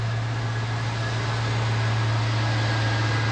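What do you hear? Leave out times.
Dual OEM-style electric radiator cooling fans on a 2003 GMC Sierra running, switched on through the tuning software, over the truck's engine idling.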